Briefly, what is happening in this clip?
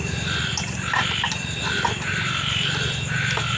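A steady chorus of frogs and crickets calling over a low hum, with a few light clicks as the chainsaw's carburettor is handled.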